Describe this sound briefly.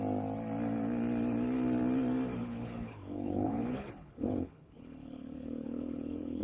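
Sherco 3.0i F single-cylinder four-stroke enduro engine heard from on the bike while riding a dirt trail, the pitch rising and falling with the throttle.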